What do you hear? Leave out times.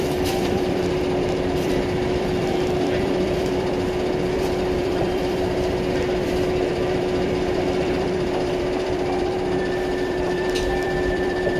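JR 115 series electric train running, heard from inside the carriage: a steady rumble of wheels on rail with a constant hum.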